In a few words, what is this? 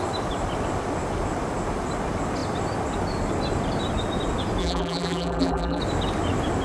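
bird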